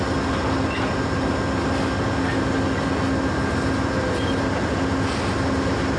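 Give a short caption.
Covered hopper cars of a freight train rolling past on the rails: a steady, loud wheel-on-rail noise with a few faint steady tones running through it and a handful of brief clicks.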